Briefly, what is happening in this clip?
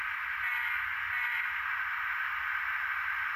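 HO-scale Atlas Genset model locomotive running past on the track with a steady whirring hiss.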